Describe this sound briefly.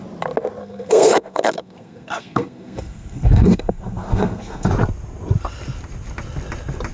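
Cordless drill driving screws into a plywood floor in short bursts, about eight of them, with scraping and handling between.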